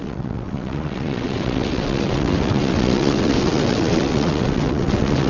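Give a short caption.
Wind noise from airflow rushing over the microphone of a hang glider in flight.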